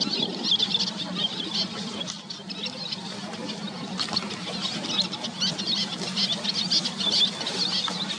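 Little tern chicks peeping: a continuous chatter of rapid, thin, high-pitched squeaky calls, with a few sharp clicks.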